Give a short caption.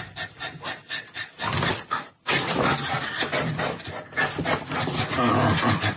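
Rottweiler panting, with short low grunting sounds coming in bursts a few times.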